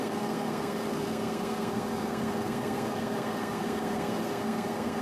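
Steady room hum: an even hiss with a constant low drone and no separate events.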